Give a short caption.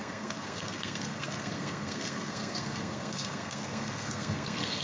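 Plastic cling wrap crinkling in short, scattered crackles as fingers twist and press it tightly around a small soft ball of food.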